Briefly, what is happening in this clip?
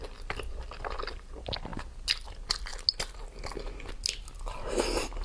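Close-miked eating sounds of someone biting and chewing large steamed dumplings, a dense run of small wet mouth clicks.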